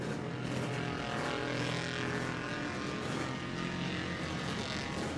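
Racing motorcycle engine idling steadily.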